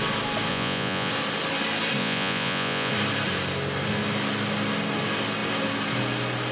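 Steady power-tool noise, like machining or grinding on cylinder-head castings, with a low hum underneath that shifts pitch every second or so.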